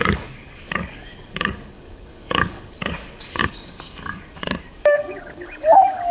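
Babirusa grunting: short, loud, irregular grunts, one every half second to a second. In the last two seconds they give way to high, wavering animal calls.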